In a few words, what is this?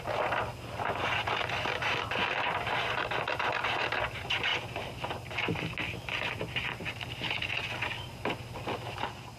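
scissors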